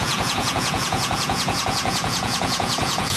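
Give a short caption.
Cordless drill spinning the Atco Standard mower's Villiers two-stroke engine over by its flywheel nut, a fast, even rhythm of turning, without the engine catching.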